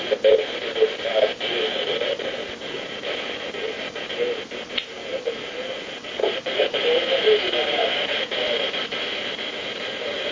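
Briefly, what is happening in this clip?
Muffled, indistinct talking over a steady hiss, too unclear to make out words.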